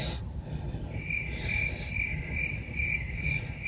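Cricket chirping, short regular chirps at about two to three a second, starting about a second in.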